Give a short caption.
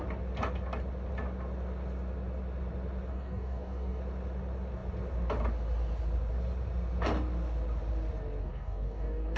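Tracked hydraulic excavator's diesel engine running steadily under working load.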